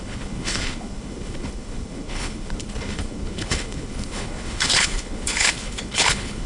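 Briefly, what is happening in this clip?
Titanium shovel chopping and scraping at snow and brush.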